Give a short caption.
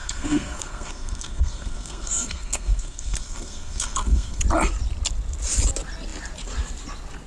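Close-up mukbang eating sounds: chewing and lip-smacking on chicken curry and rice eaten by hand, as many short, wet clicks that keep on through the stretch.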